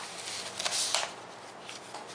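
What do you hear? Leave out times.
Handling of a sheet of thin onion-skin paper on a desk: a few light clicks.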